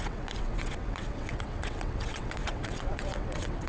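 A deck of tarot cards being shuffled by hand: a run of quick, irregular soft clicks and riffles.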